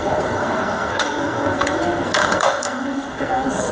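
A few sharp plastic clicks from a micropipette being handled and set down on a hard bench: one click just over a second in, then two close together a little past the middle, over a low steady hiss.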